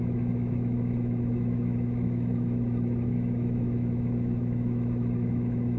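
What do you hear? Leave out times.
Steady low electrical hum of reef-tank pumps, heard underwater and carried through the water, with two strong unchanging hum tones over a faint wash of water noise.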